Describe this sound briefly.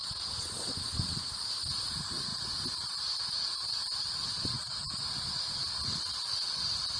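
Ghost Radio app putting out continuous static: an even hiss with a steady high whine on top and faint low blips underneath.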